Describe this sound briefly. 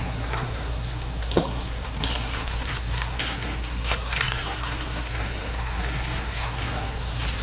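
Faucet water trickling steadily onto an eel on a wet cutting board, with scattered short clicks and scrapes of the knife as the eel is filleted. A steady low hum runs underneath.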